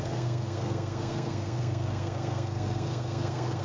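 Suzuki four-stroke outboard engine idling steadily at an even pitch, running for a live ignition test.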